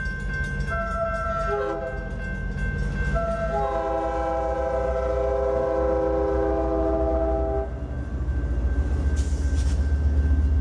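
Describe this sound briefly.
Diesel locomotive's multi-chime air horn blowing for a grade crossing. There are several blasts.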